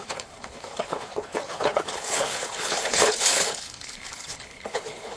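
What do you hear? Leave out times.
Clear plastic packaging bag crinkling as a webcam is slid out of its cardboard box, with irregular rustles and small clicks of the box being handled.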